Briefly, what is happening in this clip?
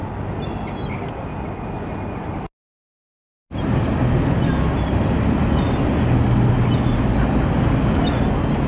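Juvenile gull giving thin, high begging whistles.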